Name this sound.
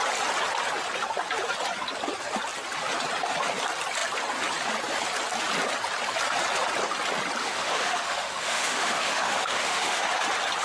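water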